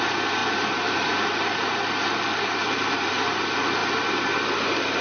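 Dyson DC63 Allergy canister vacuum cleaner running at its single power setting with the floor nozzle removed: a loud, steady suction rush with a high whine held at one pitch.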